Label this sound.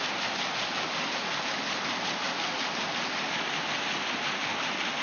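waterfall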